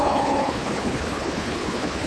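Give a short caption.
Stream of water running steadily: an even, continuous rush of flowing water.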